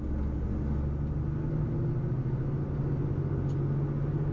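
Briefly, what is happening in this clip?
Heavy truck's diesel engine pulling hard.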